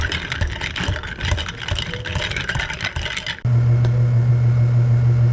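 A bar spoon stirring ice in a tall glass of milk, the ice clinking and rattling rapidly against the glass for about four seconds. It then gives way abruptly to a loud, steady, low machine hum.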